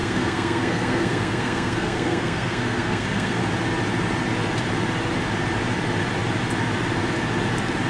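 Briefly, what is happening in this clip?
Case IH tractor's engine running steadily under load, pulling a Kinze Mach Till 261 disc through wheat stubble, heard from inside the cab as an even, unchanging hum.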